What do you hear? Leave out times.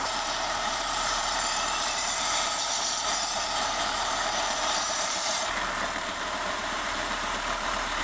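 Angle grinder with an abrasive disc grinding rust off a steel spade blade.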